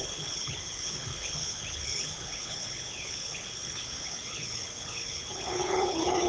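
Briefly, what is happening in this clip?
Low, rapidly pulsing calls of a wild animal in two bouts.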